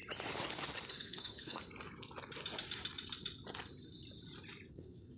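A steady, high-pitched insect chorus, crickets chirring without a break, with a few faint clicks of fishing tackle being handled.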